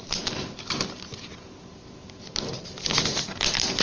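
Trading cards and a foil card-pack wrapper being handled: faint crinkling from about two and a half seconds in, with a few sharp clicks and snaps of card stock, two early on and several close together near the end.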